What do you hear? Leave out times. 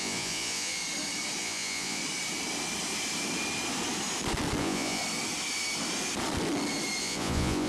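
Jet engine of a jet-powered drag-racing semi truck running with a steady high-pitched turbine whine over a rumble, with several sharp pops mixed in.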